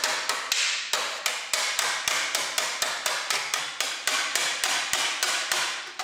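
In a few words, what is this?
hammer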